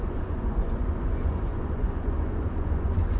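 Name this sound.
liquid pouring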